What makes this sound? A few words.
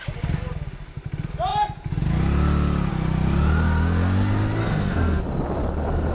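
motorcycle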